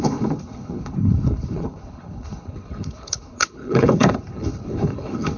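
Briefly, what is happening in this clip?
Irregular knocks, rattles and clicks of fishing gear and a hard plastic cooler being handled in a small plastic boat, with a spinning rod and reel moved about and the cooler lid opened.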